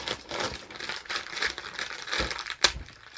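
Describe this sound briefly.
Cardboard and plastic packaging crinkling and rustling as a door of a Baby Annabell advent calendar is pried open and its contents pulled out.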